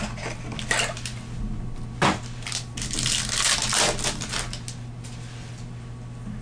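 Trading-card pack's plastic wrapper crinkling and tearing as it is pulled from the box and ripped open by hand, in irregular rustles that are busiest around three to four seconds in, then die away.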